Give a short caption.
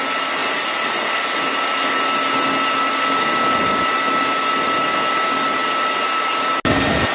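Steady aircraft engine noise heard from on board the aircraft: a constant rushing noise with several steady high whining tones, briefly broken where the footage is cut.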